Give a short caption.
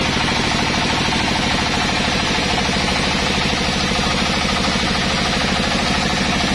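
Stationary engine of a sawmill running steadily with a rapid, even chugging, not under cutting load.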